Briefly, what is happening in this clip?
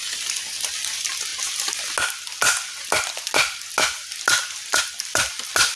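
A blade chopping into a wooden stick to sharpen it into a stake point.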